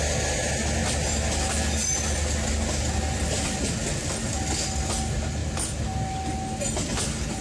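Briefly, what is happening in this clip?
Passenger coaches rolling slowly past on station track, their wheels clicking over the rail joints.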